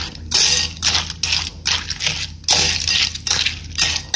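Dry kibble and wet dog food being stirred together in a glass bowl: repeated wet scraping and crunching strokes, roughly two a second, with the kibble rattling against the glass.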